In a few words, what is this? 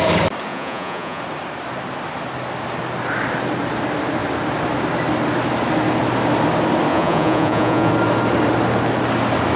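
fire engine siren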